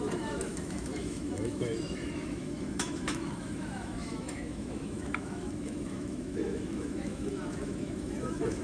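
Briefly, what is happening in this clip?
Steady background chatter with scattered clinks of tableware and metal tongs on a charcoal grill's wire grate, while pork slices sizzle on the grill.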